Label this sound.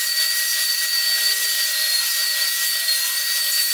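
sander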